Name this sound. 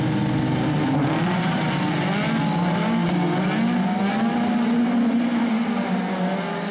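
race car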